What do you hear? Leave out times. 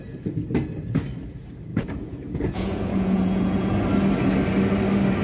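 Train passing on the track.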